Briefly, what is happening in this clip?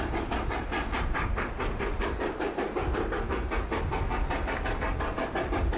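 BR Standard Class 4 4-6-0 steam locomotive 75014 working hard under steam, its exhaust beats coming in a fast, even rhythm over a steady hiss.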